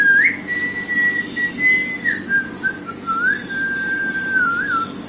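Rose-ringed parakeet whistling: one long, clear whistle of held notes that steps down in pitch, with short upward flicks between them, lasting about five seconds.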